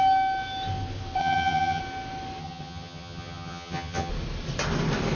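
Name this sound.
elevator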